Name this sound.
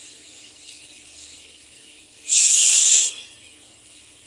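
bird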